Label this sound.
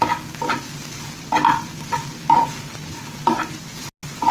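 spatula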